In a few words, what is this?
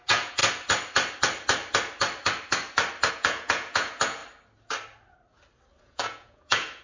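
hammer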